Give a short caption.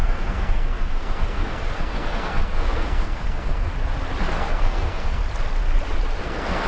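Shallow sea waves washing up over wet sand at the water's edge.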